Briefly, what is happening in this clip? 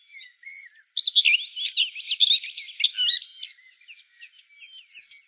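Small songbirds chirping and twittering in several lively bouts.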